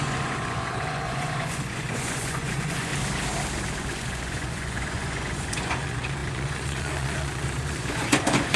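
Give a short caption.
Four-wheel-drive competition vehicle's engine running at a low, steady pitch.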